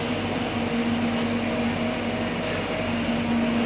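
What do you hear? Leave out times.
Steady cabin noise inside an electric airport rail-link train carriage: a low hum that swells and fades several times over a bed of running noise, with a few faint clicks.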